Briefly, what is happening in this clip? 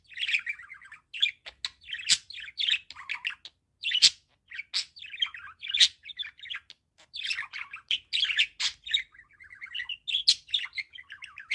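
Budgerigar warbling: a rapid, near-continuous chatter of short chirps, squeaks and sharp clicks, with only brief pauses.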